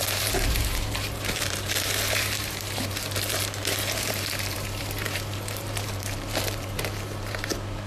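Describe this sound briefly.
Foam-bead slime squeezed and kneaded by hand, crackling and popping.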